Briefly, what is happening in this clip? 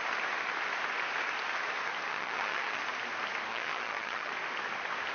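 A large seated audience applauding.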